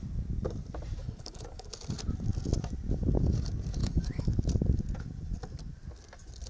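Handling noise as a LiPo battery pack is pushed into the battery bay of a 3D-printed plastic boat hull and strapped down: scattered clicks, taps and rubbing of the pack and strap against the plastic, over a steady low rumble.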